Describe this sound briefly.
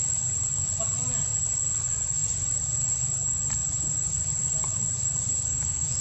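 Insects shrilling in the surrounding forest: one steady, unbroken high-pitched tone, over a low steady rumble.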